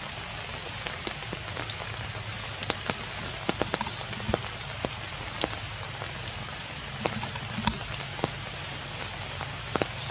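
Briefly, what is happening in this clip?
Steady rain falling on stones and vegetation, with many sharp clicks of single drops landing close by.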